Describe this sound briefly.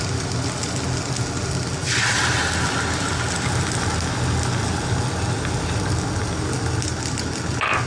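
Beaten egg sizzling in a rectangular tamagoyaki pan as a silicone spatula scrapes and turns the rolled omelette.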